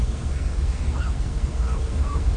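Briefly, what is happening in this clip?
Distant flock of birds calling faintly: many short, overlapping chirps and whistles, some sliding up or down in pitch, over a low steady rumble.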